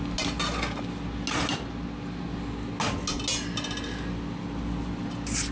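Dishes and utensils clinking and clattering a few times at irregular intervals, over a steady low hum.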